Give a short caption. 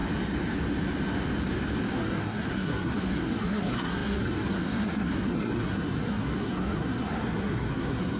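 Steady mechanical drone: a low hum under an even rush of noise, with no breaks.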